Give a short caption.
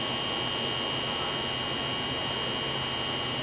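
Steady machine noise: a constant rushing hum with a high whine held on one pitch above it, unchanging throughout.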